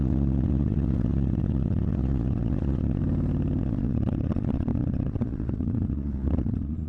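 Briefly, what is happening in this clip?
Triumph Scrambler 1200 XC's 1200 cc parallel-twin engine under way.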